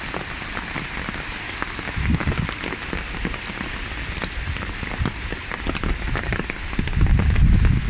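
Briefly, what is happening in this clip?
Steady rain falling.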